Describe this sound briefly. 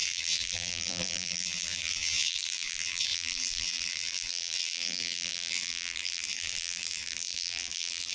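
Budgerigar chatter: a continuous, busy high warbling of chirps and twitters with no breaks.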